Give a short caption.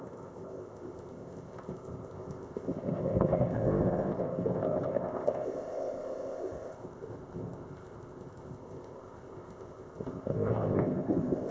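Scuba diver's regulator breathing underwater.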